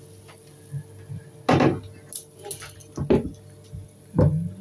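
Cookware being handled on a gas stove's hob: a few separate clanks and scrapes of a wok, a ceramic bowl and a metal spoon, about five in all, the loudest a little past three seconds in.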